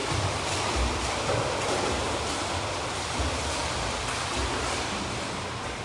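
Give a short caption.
Steady splashing of a swimmer's freestyle strokes and kicks in an indoor lap pool, a continuous rush of churned water with faint regular slaps.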